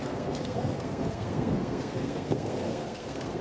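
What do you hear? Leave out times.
Thunderstorm: steady heavy rain with thunder rumbling and rolling.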